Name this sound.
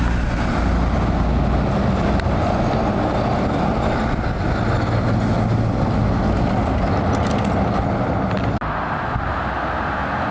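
truck exhaust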